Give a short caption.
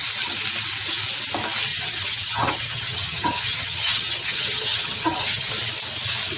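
Chopped spinach and onions frying in oil in a pan, stirred over and over with a wooden spatula: a steady sizzling hiss with the repeated scrape and rustle of the spatula strokes through the leaves.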